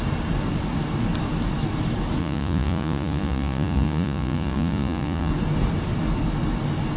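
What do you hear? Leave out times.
Steady low rumble of wind on the microphone mixed with a bicycle's tyres rolling along a tarmac lane while riding.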